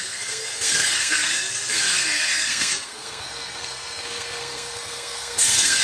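Table saw cutting a high-gloss laminated board: loud cutting stretches with a sweeping whine about a second in and again near the end. The blade runs freely and more quietly in between.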